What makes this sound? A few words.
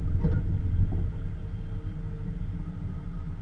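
vehicle engine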